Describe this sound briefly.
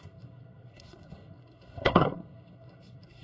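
A Scandi-ground bushcraft knife shaving a feather curl off a wooden stick.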